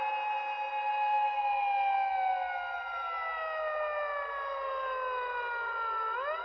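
A siren wailing: its pitch falls slowly for about six seconds, then sweeps quickly back up near the end.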